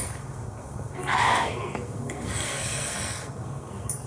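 Close-miked eating sounds: soft chewing with breaths drawn in and out through the nose and mouth. The loudest breath comes about one and a half seconds in, and a few faint mouth clicks come near the end.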